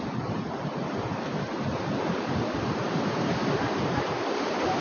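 Sea surf washing against the rocks: a steady rushing noise that swells slightly toward the end.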